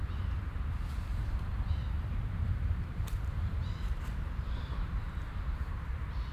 Düsseldorf, Hofgarten, Weg am See
Mittags auf dem Seeweg nahe der stark befahrenen Verkehrswege - Schritte auf Kies, vereinzelte Rufe des Seegefieders, stimmen von passanten
soundmap nrw: social ambiences/ listen to the people - in & outdoor nearfield recordings
21 August